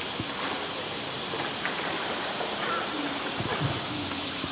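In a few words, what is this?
cicadas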